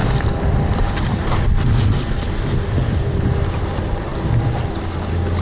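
Wind buffeting the action camera's microphone as a skier slides slowly on groomed snow, skis scraping, with one dull thump about two seconds in.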